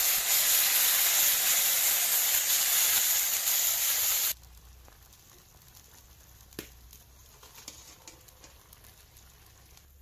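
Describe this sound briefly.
Hot oil sizzling hard in a kadai as chopped onion stalks fry, a loud steady hiss that comes in stretches and stops abruptly. After it cuts off, only a low background remains, with a few light clicks of a ladle against the pan.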